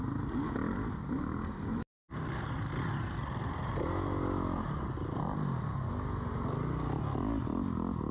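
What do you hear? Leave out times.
Dirt bike engines running hard and revving, the pitch rising and falling with the throttle.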